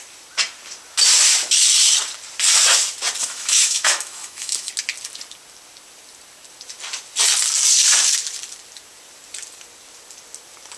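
Irregular crunching and rustling in short bursts: a busy run for a few seconds, then another cluster about seven and a half seconds in.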